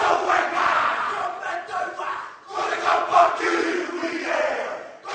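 A group of men chanting and shouting a haka in unison, loud shouted phrases broken by a short pause about two and a half seconds in and another near the end.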